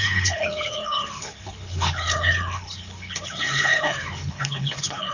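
Domestic cat meowing repeatedly: about four drawn-out meows, each falling in pitch.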